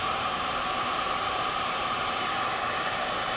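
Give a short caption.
Heat gun blowing steadily with a slight whine, pushing thick Stone Coat Platinum Coat epoxy to form waves and lacing; it takes a lot of heat to move.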